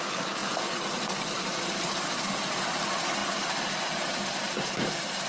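White wine sizzling steadily in a hot pan of arborio rice and onion just after it is poured in, with a few light knocks of a spatula against the pan, two close together near the end.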